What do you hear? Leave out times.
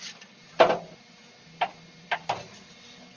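Sheet-metal clatter at a hand brake: a series of irregular metallic clanks and rattles from the brake and the steel sheet as the Pittsburgh lock flange is folded flat and the sheet is shifted and slid into the brake.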